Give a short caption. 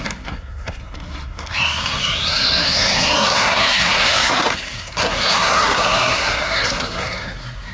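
Brushless electric motor of a Redcat Camo TT Pro RC trophy truck on a 3S LiPo, whining up and down in pitch in repeated bursts of throttle as it accelerates and slows, with its tyres scrabbling over loose dirt.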